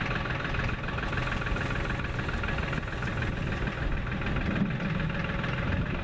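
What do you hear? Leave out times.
Compact tractor's engine running steadily as the tractor drives with its front-end loader, with a few brief shifts in pitch.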